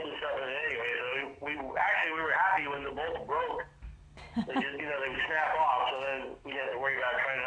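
Speech only: a man talking over a telephone line, his voice thin and narrow, with brief pauses between phrases.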